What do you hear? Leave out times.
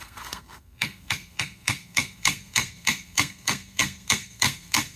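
Metal parts of a Mercedes-Benz 190SL steering box clicking and knocking as the stiff sector shaft is worked loose.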